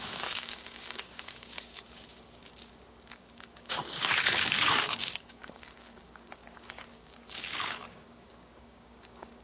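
Close-up crunching of crispy, crumb-coated fried chicken being bitten and chewed: three crunch bursts, the loudest and longest about halfway through, with small crackles in between.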